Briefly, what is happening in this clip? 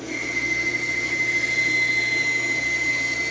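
Band saw with a narrow 3/16-inch blade running and cutting through a block of spalted wood, over a steady motor hum. A high whine from the cut comes and goes.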